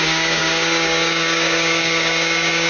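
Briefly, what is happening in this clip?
Oster countertop blender running steadily as it purées sofrito vegetables.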